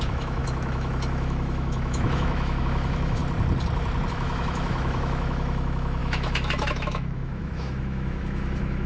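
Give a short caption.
A motor vehicle engine idling steadily, with scattered sharp metallic clicks and clanks as aluminium solar-panel mounting rails are handled.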